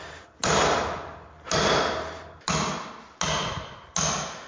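Hand hammer striking a drift to drive the die out of a power hammer's ram. There are five sharp metallic blows, roughly one a second, and each one rings and dies away before the next.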